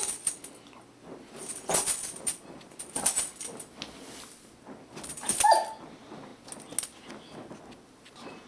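Airedale terrier barking in short, loud, excited bursts while jumping around, set off by the pipes vibrating under the floor. A brief high whine comes about two-thirds of the way in.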